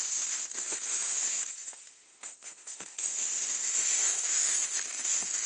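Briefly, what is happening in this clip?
Tissue paper in a shoebox crinkling and rustling as it is handled, in long loud spells broken by short pauses.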